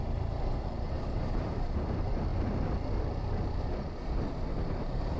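Yamaha R15 V4's 155 cc single-cylinder engine running as the bike cruises at low speed, mixed with a steady, dense rumble of wind buffeting the microphone.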